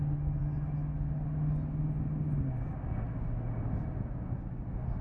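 C-17 Globemaster III jet transport's four turbofan engines at high power as it climbs away: a loud steady drone with a hum over a rushing noise. The hum drops to a lower pitch about three seconds in.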